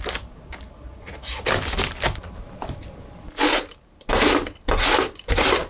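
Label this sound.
mandoline slicer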